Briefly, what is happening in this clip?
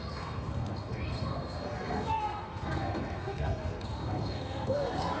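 Many overlapping, indistinct voices of players and spectators calling out during a basketball game, with a basketball bouncing on the court floor.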